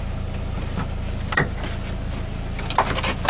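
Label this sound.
curtain hooks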